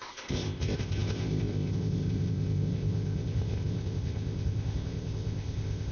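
A cammed, straight-piped 6.2-litre V8 of a Camaro SS fires up about half a second in after brief cranking. It settles into a loud, choppy idle through the open exhaust.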